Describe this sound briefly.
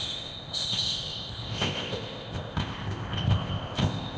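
Several players' court shoes squeaking sharply and feet thudding on a sports hall floor as they run, stop and turn.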